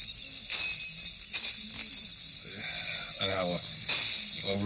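Loud, steady, high-pitched chorus of rainforest insects, surging every second or so.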